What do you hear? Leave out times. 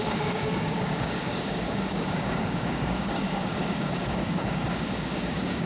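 16000 series electric multiple unit pulling out of an underground platform.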